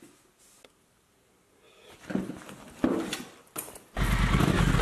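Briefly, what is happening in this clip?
Cruiser-style motorcycle engine running as the bike is ridden past, with a loud, even low exhaust beat and a few rises in revs.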